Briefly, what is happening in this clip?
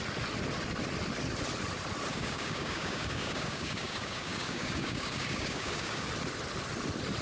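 Ocean surf breaking and washing up the shore in a continuous rush.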